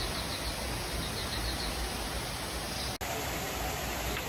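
Steady rush of waterfalls pouring over rockwork into a pool, with a brief dropout about three seconds in.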